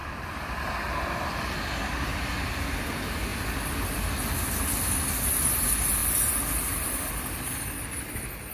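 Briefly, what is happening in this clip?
A train passing on the line.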